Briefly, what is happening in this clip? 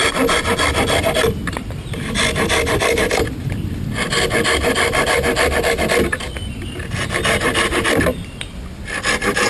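Hand saw cutting through thin green wooden rods, the bed's cross-slats, as they are trimmed to length.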